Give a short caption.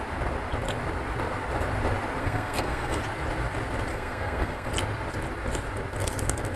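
Heavy rain falling steadily, with scattered wet clicks and smacks of close-up chewing and of fingers working rice.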